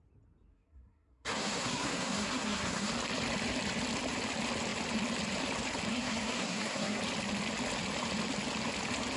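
Irrigation water gushing and splashing into a soil furrow: a loud, steady rush that starts abruptly about one and a half seconds in and cuts off shortly before the end.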